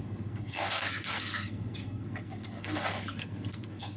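Supermarket room sound: a steady low hum, with short bursts of rustling noise, the loudest about a second in and another near three seconds.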